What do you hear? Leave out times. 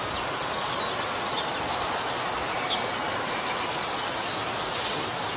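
Woodland ambience.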